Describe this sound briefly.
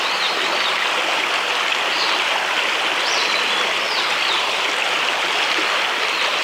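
Shallow stream rushing steadily over rocks.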